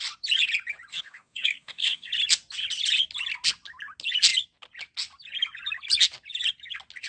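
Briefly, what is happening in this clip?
Budgerigars warbling: a continuous stream of chattering chirps with many sharp clicks mixed in.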